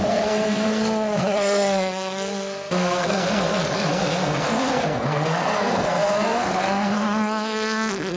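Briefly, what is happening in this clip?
Rally cars driven hard on a tarmac special stage. Engine pitch climbs and drops again and again through gear changes and throttle lifts as each car comes through the bends. The sound changes abruptly several times, as one car gives way to the next.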